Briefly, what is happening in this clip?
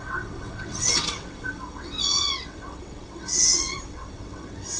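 A kitten meowing, played back through a laptop's speakers.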